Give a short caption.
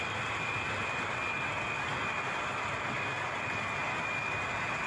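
Battery-powered HO scale model trains running on the track: a steady rolling hiss with a faint high whine that comes and goes.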